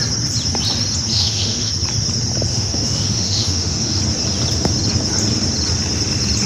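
Insects trilling steadily on one high pitch, with a few short bird chirps and a low steady rumble underneath.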